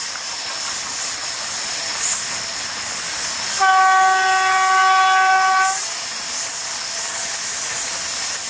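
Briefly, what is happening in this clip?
Indian Railways train horn sounding from the front of the train.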